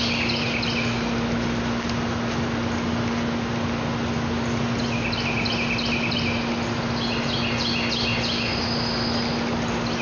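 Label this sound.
bird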